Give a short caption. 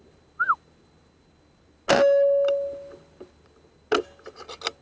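A short falling squeak.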